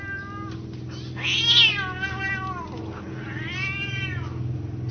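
Cat yowling defensively at a dog: three long, drawn-out meows that rise and fall in pitch, the middle one the loudest.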